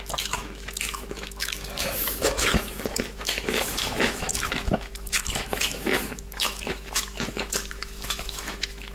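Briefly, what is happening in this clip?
Close-miked biting and chewing of a double-decker chicken burger.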